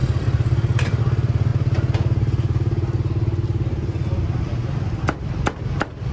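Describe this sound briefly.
Cleaver chopping roasted pork on a round wooden chopping block.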